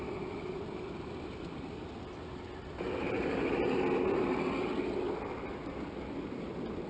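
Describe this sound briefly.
G-scale model train running on garden track: a steady electric motor hum with a faint whine and wheel noise.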